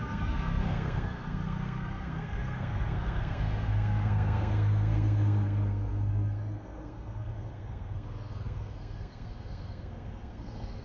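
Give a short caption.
Road traffic: a steady rumble of cars and motorbikes, with several vehicles swelling louder as they pass.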